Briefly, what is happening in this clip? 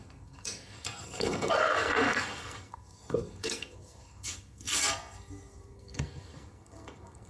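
Metal spatula scraping and clinking against an aluminium pressure cooker and a steel dish as cooked rice is scooped out and tipped across, in irregular bursts with short pauses between.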